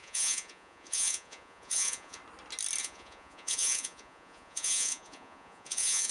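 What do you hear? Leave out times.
Hand ratchet wrench tightening a piston oil-spray nozzle bolt.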